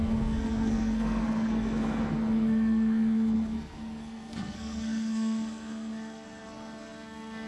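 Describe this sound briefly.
Hydraulic hemp baler running.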